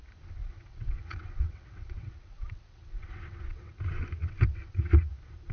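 Gusty wind rumbling on the camera microphone, with scattered knocks and clicks. It gets louder and denser about three and a half to five seconds in.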